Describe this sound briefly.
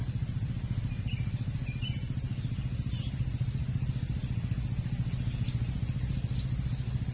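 Steady high-pitched insect drone over a low steady rumble.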